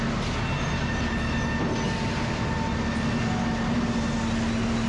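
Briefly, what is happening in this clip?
Sawmill log-handling machinery running steadily: log deck and conveyor clatter under a constant low hum.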